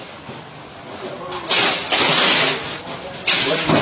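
Rough rustling and bumping on the phone's microphone as the recording phone is picked up and moved. There are two loud bursts a little under halfway through and another shorter one near the end.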